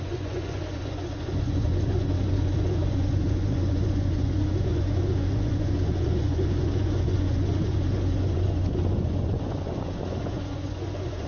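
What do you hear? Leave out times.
Airboat engine and propeller running, a steady loud hum whose level steps up and down a few times.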